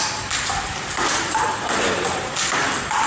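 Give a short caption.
Table tennis multiball drill.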